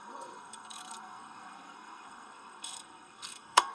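Hand tool working on a riding mower's engine: a few soft clicks and scrapes, then one sharp metallic clink with a brief ring near the end, over a faint steady hiss.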